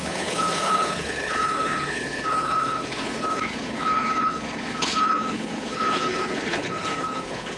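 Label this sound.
reversing alarm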